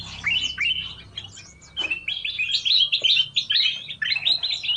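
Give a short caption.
Small songbirds in an aviary singing.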